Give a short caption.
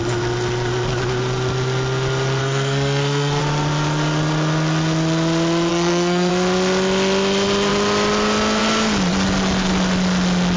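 Motorcycle engine pulling steadily.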